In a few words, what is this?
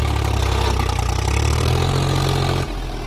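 tractor engine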